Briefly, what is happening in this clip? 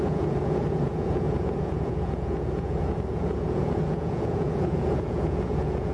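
Steady drone of an airliner's jet engines and airflow, heard inside the passenger cabin: a low rumble with a constant hum over it.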